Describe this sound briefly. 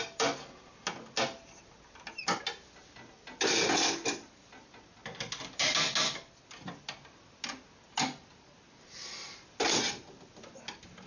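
Electrical wires being worked into breaker terminals in a steel breaker panel, with a screwdriver tightening the terminal screws: scattered clicks, taps and short metallic scrapes.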